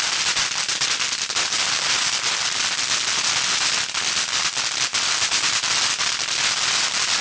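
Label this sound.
firework fountain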